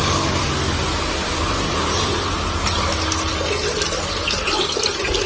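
Steady water noise over a low hum. Near the end, liquid water sanitizer is poured from a plastic bottle into a bucket of water, splashing.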